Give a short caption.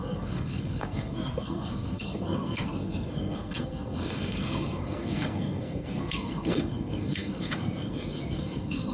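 A person chewing pieces of chicken close to the microphone, with wet mouth and lip smacks.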